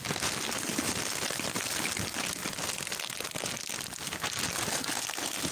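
Potatoes deep-frying in hot oil in a large aluminium wok: a steady, dense crackling sizzle.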